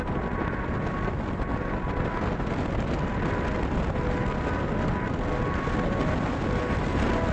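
Steady wind rumble on the microphone mixed with motorcycle engine and road noise while riding at speed.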